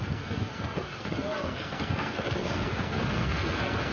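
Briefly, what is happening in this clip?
Landslide: a steady, loud roar of rock and earth pouring down a mountainside, with wind buffeting the microphone.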